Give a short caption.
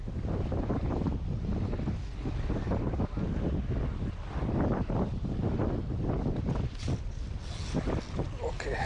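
Wind buffeting the microphone on a boat at sea, with a ragged, gusting low rumble of wind and water.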